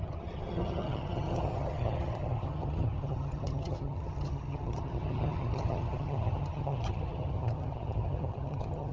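Steady rumble of road traffic crossing a nearby bridge, heaviest in the low end and swelling slightly about half a second in.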